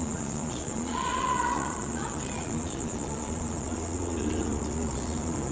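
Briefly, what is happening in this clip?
Crickets chirring in a steady, high, rapidly pulsing drone over a low background rumble.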